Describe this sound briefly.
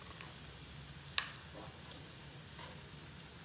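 A few light metallic clinks and taps of serving utensils against a stainless steel pot, plate and grill pan.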